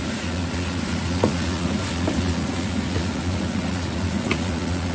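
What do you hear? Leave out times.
Chicken pieces sizzling in a nonstick frying pan, cooking without added water, as a wooden spatula stirs them, with scattered light knocks of the spatula against the pan.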